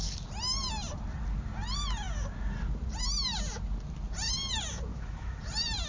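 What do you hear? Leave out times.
Young kitten mewing over and over.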